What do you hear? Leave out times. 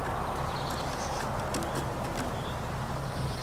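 European goldfinches moving about a wire cage trap: scattered light taps.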